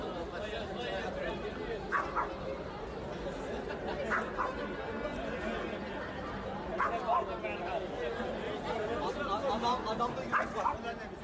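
A dog barking a few times, short single barks several seconds apart, over a steady murmur of people chattering.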